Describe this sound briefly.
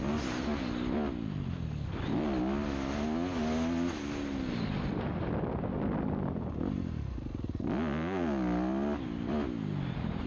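Yamaha YZ250F four-stroke motocross bike ridden hard on board, its engine revving up and dropping back again and again through jumps and corners. There are a couple of brief lulls where the throttle is shut off.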